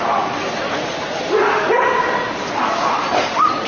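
A dog giving a few short yips and barks, the loudest about one and a half seconds in and a sharp one near the end, with people talking in the background.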